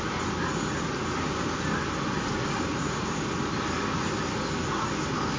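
Steady rushing noise, heaviest in the low range, running evenly without a break.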